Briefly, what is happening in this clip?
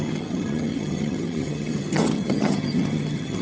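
Bicycle ride in city traffic: steady rolling noise.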